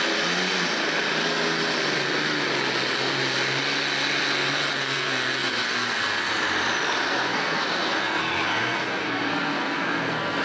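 Pro Stock pulling tractor's diesel engine running flat out under load as it drags a weight-transfer sled, pouring black smoke. Its pitch sags about halfway through and climbs again near the end.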